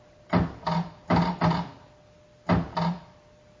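Bi-xenon solenoid in a Tesla Model S xenon headlight projector, fed from a 12-volt bench supply, clicking on and off. There are six sharp clicks, each with a short low buzz, coming in three pairs.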